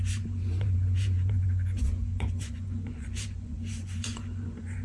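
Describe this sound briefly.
Apple Pencil tip tapping and sliding on an iPad Pro's glass screen in short, irregular strokes, with a steady low hum underneath.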